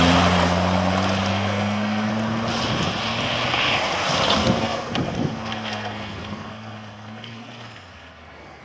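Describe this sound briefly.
Race car engine revving up and down through gear changes as the car approaches, passes close and pulls away on a loose dirt track.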